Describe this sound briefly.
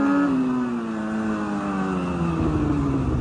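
Sport motorcycle engine during a wheelie.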